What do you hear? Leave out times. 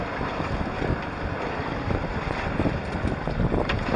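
Wind buffeting the microphone over water splashing against the hulls of a small trimaran under sail, in an irregular, continuous wash.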